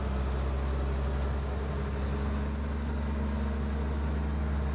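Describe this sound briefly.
Wheel loader's diesel engine running under load.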